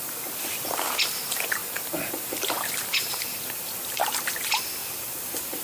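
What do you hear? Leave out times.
Light water sloshing with scattered small clicks and rustles as a landing net is worked in the shallows to release a crucian carp.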